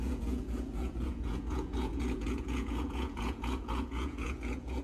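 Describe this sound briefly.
Cammed V8 in a lowered GMC Sierra pickup, fitted with a BTR Stage 4 cam and a Corsa Extreme equal-length exhaust run without resonators, idling with a loud, evenly pulsing exhaust beat.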